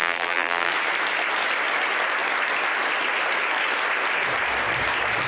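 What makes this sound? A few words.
audience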